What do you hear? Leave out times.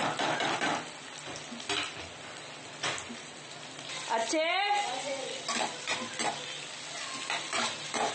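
Vegetables frying and sizzling in a kadai while a spatula stirs and scrapes them against the pan, with irregular clacks of the spatula on the metal.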